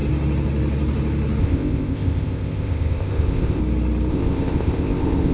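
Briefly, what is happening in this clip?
Semi truck's diesel engine running steadily, heard from inside the cab.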